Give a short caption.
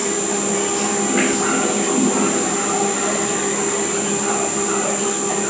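Underwater treadmill running with a steady motor hum and a high, constant whine, water churning in the tank as the dog walks.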